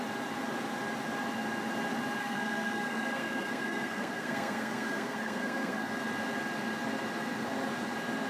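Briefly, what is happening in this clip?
Grape-sorting conveyor machinery running in a winery cellar: a steady mechanical drone with a constant high whine.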